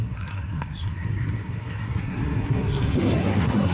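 Wind buffeting the microphone with a low, uneven rumble. A car passes on the street, its noise swelling near the end.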